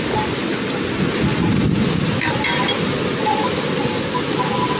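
Two sharp metallic clinks a little before halfway through as the aluminium cooking pot is handled on the clay stove, over a steady low background rumble.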